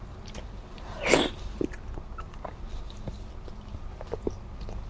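Close-miked eating sounds: wet clicks and smacks of the lips and mouth while chewing soft chicken and leafy greens from tinola with rice, with one short, louder noisy burst about a second in.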